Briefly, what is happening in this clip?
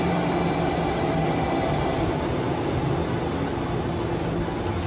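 JR Kyushu 415 series electric train arriving and braking to a stop: its motor and gear whine falls steadily in pitch as it slows, loudest as the cars pass.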